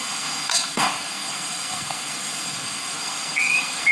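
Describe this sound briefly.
A Boarrior Bows Sturgeon longbow is shot: a sharp snap as the string is released.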